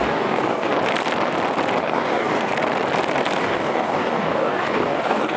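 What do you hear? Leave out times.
Steady rush of wind over the microphone and tyre-on-road noise from a bicycle-mounted camera riding along a city street, with a few short knocks and rattles from bumps.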